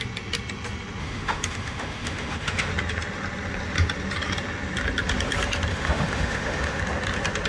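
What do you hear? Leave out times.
Model DB Class 111 electric locomotive running on model railway track: a faint motor and gear whine with irregular clicking of the wheels over rail joints and points.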